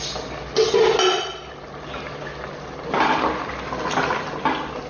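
A metal pot lid clinks with a short ring about a second in. Then a wooden spoon stirs through thick, wet curry in a stainless-steel pot, with irregular scraping and knocking against the pot.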